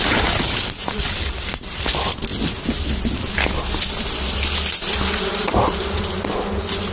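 Dwarf honeybees buzzing around their small wild comb, a steady hum, while dry twigs snap and rustle sharply as the comb's branch is grabbed and handled.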